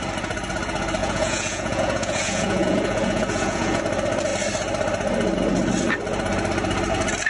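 Small gasoline engine of garden power equipment running steadily at an even speed, with a brief drop near the end.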